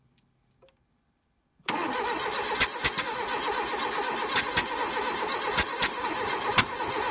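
Carbureted Fiat petrol engine that comes in abruptly about one and a half seconds in and keeps running, with about seven sharp pops, some in close pairs. The pops are the explosions from the carburetor that the owner complains of on starting.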